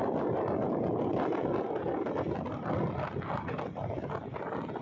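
Steady rushing of wind on the microphone mixed with the running noise of a boat and churning water alongside, easing a little about two seconds in.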